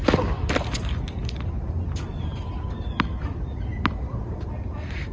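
A tennis racket strikes the ball on a serve, one sharp pop about a third of a second in, with fainter knocks soon after. Later come two soft ball bounces on the hard court, about three and four seconds in.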